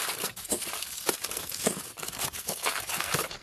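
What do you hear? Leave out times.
Metal and plastic scrap clattering and rattling as it is dug through and pulled out of a dumpster by hand.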